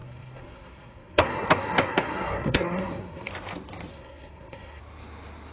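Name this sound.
hammer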